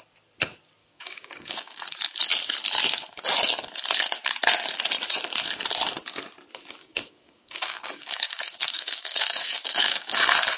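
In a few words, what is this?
card pack wrapper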